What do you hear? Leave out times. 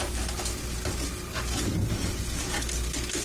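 Jute twine being wound tightly by hand around a bundle of dry broom twigs: soft rustling with scattered light crackles and ticks from the twigs.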